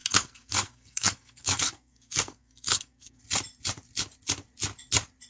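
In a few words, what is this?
knife chopping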